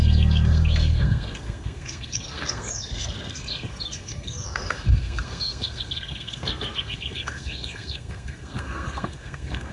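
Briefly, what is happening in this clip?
Songbirds singing and calling, with fast trills and downward-sweeping whistles.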